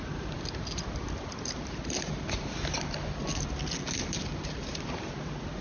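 Small metallic clicks and clinks from a metal watch bracelet and its fold-over clasp being handled, scattered over about four seconds, with two louder clicks.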